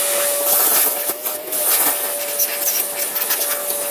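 Vacuum cleaner running with a steady high whine and hiss, its hose nozzle cleaning out the empty air filter housing, with scattered clicks and rattles.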